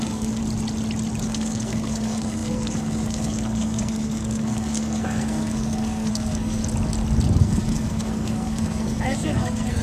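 Water splashing steadily in a tiered stone fountain, with a steady low hum under it. A brief low rumble comes about seven and a half seconds in.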